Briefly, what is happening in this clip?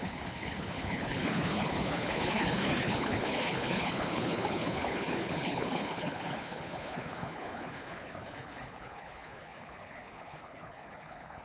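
Class 57 diesel locomotive passing at speed with a dead Class 319 electric unit in tow.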